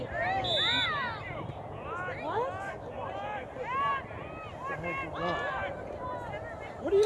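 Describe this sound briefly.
Overlapping shouts and calls of girls' voices across a soccer field, mostly distant and unintelligible.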